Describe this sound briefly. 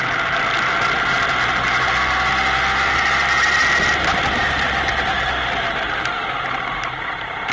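Kawasaki ZX-10R's inline-four engine running as the bike is ridden.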